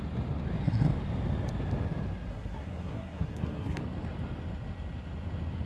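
Triumph Tiger 900 GT Pro motorcycle on the move: its three-cylinder engine running steadily under wind and road noise while cornering.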